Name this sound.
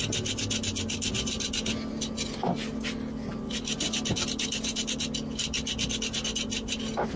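vegetable peeler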